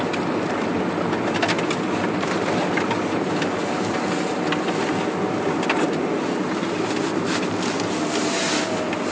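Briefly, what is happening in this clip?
Car driving along a snow-covered road, heard from inside: a steady hum of tyres and engine.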